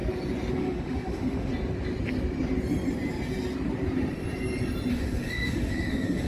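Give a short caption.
Passenger train running on the tracks close by: a steady rumble and clatter of wheels on rails.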